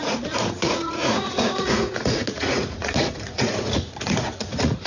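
Rapid, irregular clicking, knocking and rustling of handling noise as the camera is moved about and brushes against things close to it.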